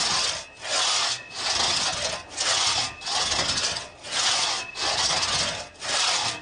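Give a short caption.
A 4.5-foot Tuttle-tooth one-man crosscut saw cutting through a log by hand, in steady back-and-forth strokes. Each push and pull makes a rasp.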